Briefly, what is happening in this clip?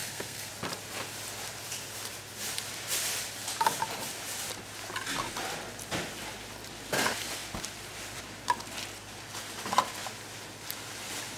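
Plastic packaging crinkling and rustling as it is handled.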